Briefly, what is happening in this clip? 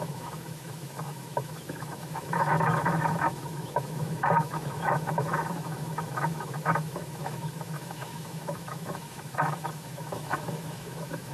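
Wind buffeting the microphone.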